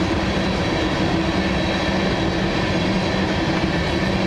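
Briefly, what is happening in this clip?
Covered hopper cars of a freight train rolling past close by: steady noise of steel wheels running on the rails, with faint steady ringing tones from the wheels.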